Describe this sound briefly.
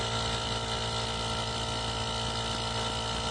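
TOTAL TACLI2001 20 V cordless single-piston tyre inflator running steadily, pumping air into a punctured car tyre.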